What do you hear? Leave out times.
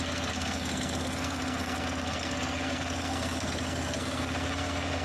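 The 2006 Arctic Cat 400 ATV's single-cylinder four-stroke engine runs steadily just after starting, now that a new flywheel rotor has restored its spark. It is a little bit noisy, which the mechanic puts down to the oil having been drained, with the oil cooler not yet refilled.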